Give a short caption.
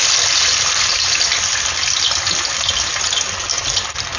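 Marinated, gram-flour-coated chicken pieces being lowered into hot oil in a frying pan, the oil sizzling with many small crackling pops.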